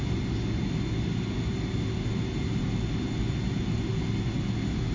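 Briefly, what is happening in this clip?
Steady cabin noise of a jet airliner taxiing: a low hum with a few faint steady high tones over it, unchanging throughout.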